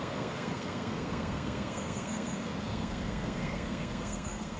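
Rumble of a tram fading as it moves away from a level crossing, with birds chirping: two quick runs of four high notes and a few lower calls.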